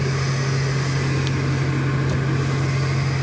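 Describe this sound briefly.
Steady low hum of a fan motor running without change.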